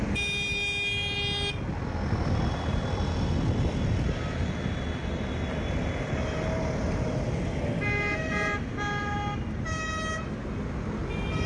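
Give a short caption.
A convoy of farm tractors and trucks driving past with engines running, and horns honking.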